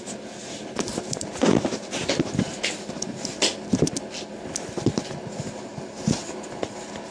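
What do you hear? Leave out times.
Scattered knocks, taps and rubbing from handling and movement close to the microphone on the floor.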